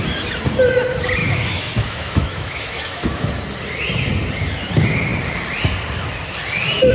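Electric RC cars racing on a carpet track, their motors whining up in pitch again and again as they accelerate, with scattered knocks. A short beep sounds near the end.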